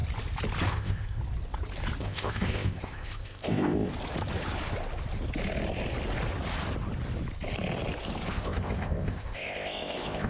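Wind buffeting the microphone in uneven gusts over waves slapping against a small boat's hull.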